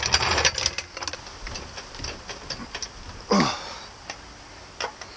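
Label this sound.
floor jack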